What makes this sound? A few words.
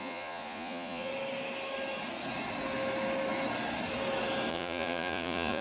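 vacuum cleaner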